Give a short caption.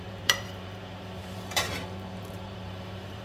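Metal tongs knocking and clinking against a metal grill tray and a ceramic plate while grilled chicken breasts are moved across.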